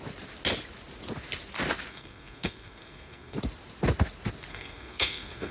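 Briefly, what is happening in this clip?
Plastic tent clips snapping onto the poles of a dome tent as it is pitched.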